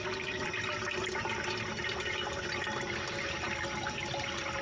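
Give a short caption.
Rainwater dripping and trickling through a soaked cotton bandana into a metal cup.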